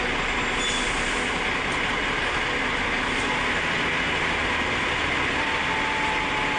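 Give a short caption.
Cummins ISMe-335 10.8-litre straight-six diesel of a Transbus Trident III double-deck bus running with a steady drone, heard from inside the bus.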